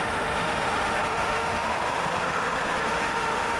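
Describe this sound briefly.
Detroit Diesel Series 60 12.7-litre inline-six turbo diesel in a 1994 Kenworth T600 truck, idling steadily.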